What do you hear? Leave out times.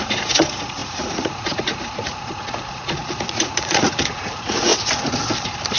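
Handling noise of a brake pad wear sensor wire and its connector being pushed up behind a plastic wheel-arch cover.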